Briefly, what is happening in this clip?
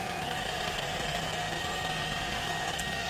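Hot-air heat gun running steadily, a constant rushing hiss of blown air, as it shrinks adhesive heat-shrink tubing over a wire join.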